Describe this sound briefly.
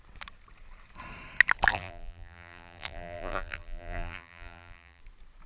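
Water sloshing and gurgling around a camera taken from the surface to just under it.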